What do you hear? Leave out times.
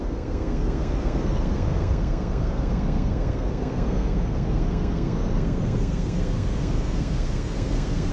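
Pailón del Diablo waterfall close by: a loud, steady rush of falling water with no breaks.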